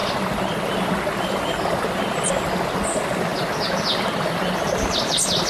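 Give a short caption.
Shallow stream flowing over small rocky cascades, a steady rush of water.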